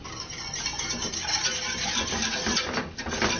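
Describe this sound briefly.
Wire whisk beating fast in a stainless steel saucepan of hot milk, its wires scraping and clinking against the pan as a flour-and-sugar mix is whisked in to make a roux.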